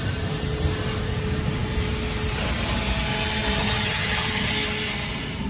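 NJ Transit bilevel coaches rolling slowly along the platform and braking to a stop. A hiss of wheels and brakes builds, with faint steady squeal tones, and a short high brake squeal comes about four and a half seconds in, the loudest moment. The noise then drops as the train halts.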